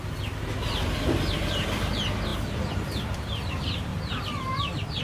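Chickens calling: a quick, irregular run of short, high, falling peeps, with a lower curved call about four seconds in, over a steady low rumble.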